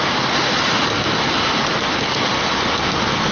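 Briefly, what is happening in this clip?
OO gauge model trains running on the layout: a steady rolling hiss of wheels on track.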